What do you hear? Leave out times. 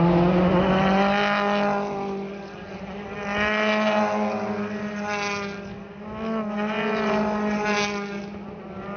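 British Touring Cars' turbocharged 2-litre four-cylinder engines passing one after another through a chicane. Each engine note falls as the car brakes.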